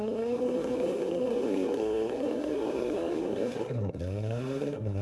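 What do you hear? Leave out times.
Demolition derby car's engine, loud through short open exhaust stacks, revving up and dropping back several times.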